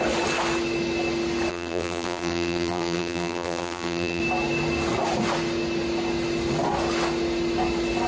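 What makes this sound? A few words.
squeegee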